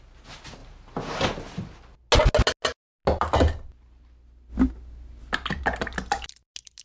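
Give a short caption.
Handling noises from paint cans and tools being moved about: a run of knocks and thunks.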